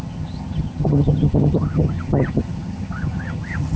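Canada geese giving short, repeated honking calls. A burst of loud low rumbling on the microphone runs from about one second to two and a half seconds in.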